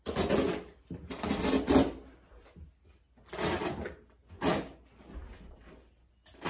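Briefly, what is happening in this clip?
Old wall-to-wall carpet being pulled up off the floor by hand.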